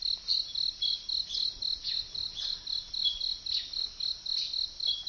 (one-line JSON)
{"title": "草湳溼地, 埔里鎮桃米里, Taiwan - Bird and Insects sounds", "date": "2016-07-13 04:55:00", "description": "in the wetlands, Bird sounds, Insects sounds", "latitude": "23.95", "longitude": "120.91", "altitude": "584", "timezone": "Asia/Taipei"}